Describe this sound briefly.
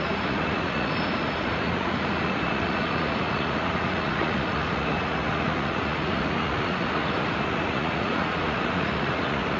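Steady jet aircraft engine noise, an even rush with a faint high whine over it.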